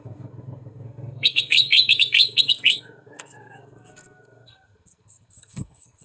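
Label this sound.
bulbul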